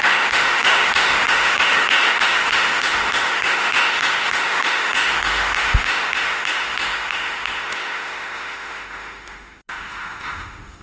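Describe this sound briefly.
An audience applauding, with one person's louder claps close to the microphone.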